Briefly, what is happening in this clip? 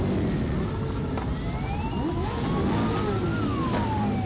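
Many motorcycle engines running and pulling away as a large group of bikes rolls off.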